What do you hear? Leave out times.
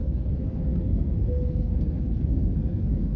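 Cabin noise in a Lufthansa Airbus A320neo at takeoff and initial climb.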